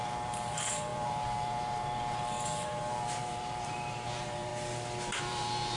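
Corded electric hair clippers running with a steady hum as they cut hair, with a sharp click about five seconds in.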